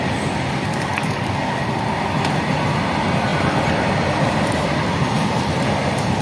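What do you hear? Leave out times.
Steady rumbling noise of a vehicle on the move along a rough dirt road, continuous and even, with a faint hum early on.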